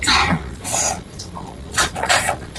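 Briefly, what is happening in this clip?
Close-miked wet chewing, lip smacks and sucking sounds of someone eating saucy spicy pork leg curry, many quick, irregular smacks one after another.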